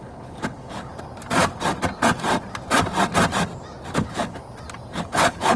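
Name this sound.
hand saw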